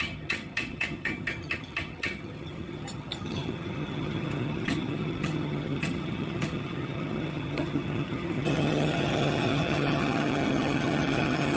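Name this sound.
wire brush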